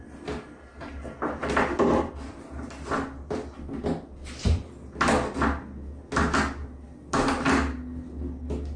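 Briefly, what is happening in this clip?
Irregular metallic clicks, rattles and knocks of a brass tubular door latch being worked by hand and with a screwdriver as it is pried at in the door.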